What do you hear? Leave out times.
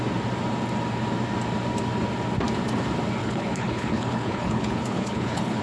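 Pancake batter frying in oil in two frying pans: a steady sizzle over a low hum.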